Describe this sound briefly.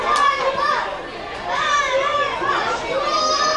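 Young football players shouting and calling out, high-pitched children's voices.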